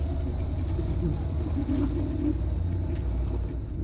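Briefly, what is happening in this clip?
Ford Bronco buggy's engine running at low revs, a steady low rumble, as the buggy crawls over slickrock.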